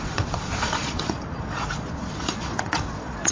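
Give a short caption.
Hands squishing, tearing and stretching thick slime in a plastic tub.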